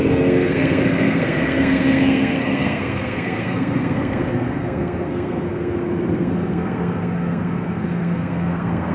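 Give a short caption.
City street traffic noise: a steady rumble of passing vehicles.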